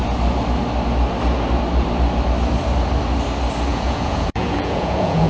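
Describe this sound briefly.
Steady, deep rumbling background noise.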